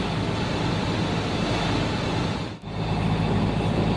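A sailboat's inboard diesel engine running steadily under way, a low hum under a broad rushing noise of wind and water. The sound drops out for an instant about two-thirds of the way through.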